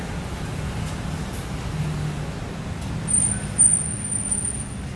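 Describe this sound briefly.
Steady low rumble of road traffic.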